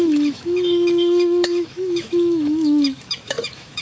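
Small birds chirping repeatedly in the background. Over them runs a louder low tone held in long notes that step down in pitch, from an unidentified source.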